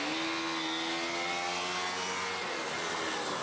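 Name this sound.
motorcycle engine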